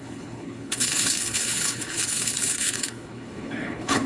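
Wire-feed welder laying a short bead on the steel exhaust pipe: the arc crackles steadily for about two seconds, starting about a second in. A low steady hum runs underneath, and a few sharp clicks come near the end.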